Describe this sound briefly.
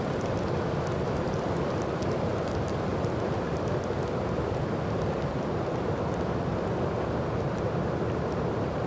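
Waterfall cascading over rocks into a pool: a steady rush of falling water, with faint light ticks of splashing scattered over it.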